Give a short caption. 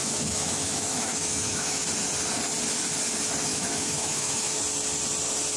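Kärcher pressure washer running: a steady hiss of the high-pressure water jet striking a car's bodywork over the pump motor's even hum.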